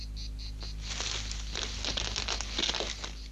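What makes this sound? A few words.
crickets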